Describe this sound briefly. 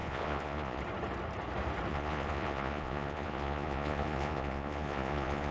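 Thunderstorm heard from inside a truck cab: heavy rain on the cab and a steady low rumble of thunder.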